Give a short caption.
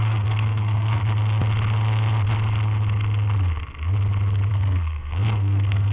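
Motorcycle engine running under way, heard from the bike itself.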